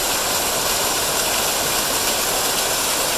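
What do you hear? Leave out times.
Waterfall running: an even, steady rush of falling water, mostly a bright hiss.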